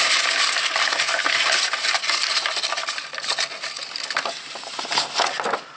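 Hand rummaging in a plastic bowl of draw lots under a loose paper-sheet cover: the paper rustles and crackles, and the lots rattle against the bowl with many small clicks, dying down over the last second.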